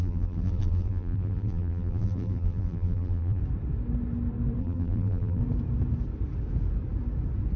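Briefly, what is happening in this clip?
Car interior road noise while driving.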